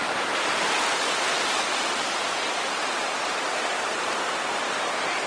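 Shallow ocean surf washing in over the sand: a steady rushing hiss of foaming water.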